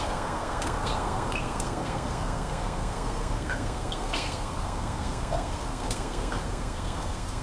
Rubikiai lake, Lithuania, bumblebee nest
some crack under the bridge. bumbkebees fly to the crack...